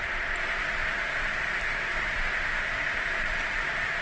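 Steady background hiss of the recording, with no distinct events.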